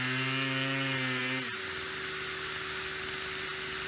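Gas string trimmer engine running at high revs, then dropping abruptly to a lower idle about one and a half seconds in, over the steady whine of a wet/dry shop vacuum.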